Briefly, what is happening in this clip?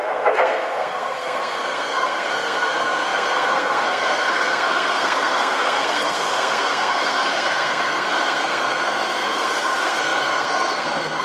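Saikyo Line E233 series electric train pulling away and accelerating.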